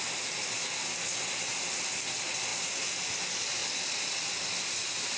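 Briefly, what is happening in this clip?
Heavy rain pouring down, a steady dense hiss with no break or change.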